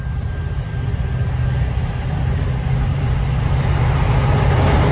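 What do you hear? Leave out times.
Approaching diesel freight train led by G-class locomotives G532 and G515.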